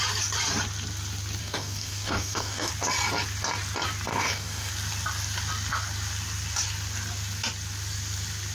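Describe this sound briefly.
Chopped onions, green chillies and garlic sizzling in hot oil in a kadai while a metal spatula stirs and scrapes the pan.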